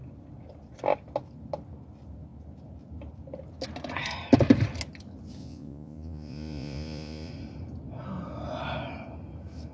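A person sipping a drink through a straw from a plastic cup, with light clicks of cup and straw early on and a louder clatter of handling about halfway through, followed by soft breaths.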